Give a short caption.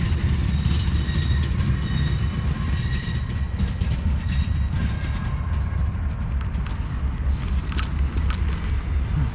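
Freight train of tank cars rolling along the track: a steady low rumble with faint, thin high-pitched tones and a few clicks over it.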